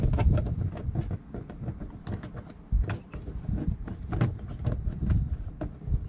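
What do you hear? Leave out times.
Irregular clicks and taps of a plastic mud flap and its screw being handled and pushed into place against a car's plastic wheel-well liner, over a low rumble. Two sharper clicks come late.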